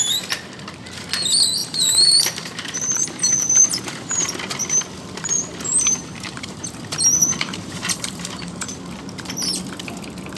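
Small birds chirping in short, high, quick notes, some sliding in pitch, scattered all through, over a faint steady hum.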